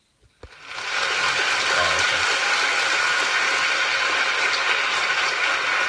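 Audience applauding in a hall. It starts suddenly about half a second in and holds steady and loud.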